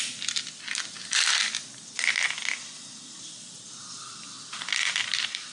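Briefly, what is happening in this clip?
Plastic vitamin bottles picked up and handled, with short bursts of clicking and rattle as the tablets shake inside: four clusters.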